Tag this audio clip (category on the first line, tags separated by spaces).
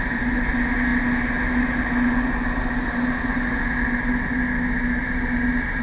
Soundscapes > Nature
Dendrophone raspberry-pi artistic-intervention data-to-sound soundscape phenological-recording natural-soundscape alice-holt-forest weather-data modified-soundscape sound-installation nature field-recording